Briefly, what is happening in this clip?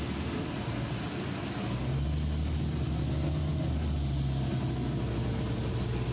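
Inside a 2006 New Flyer D40LF city bus, its Cummins ISL diesel engine running with steady road and cabin noise.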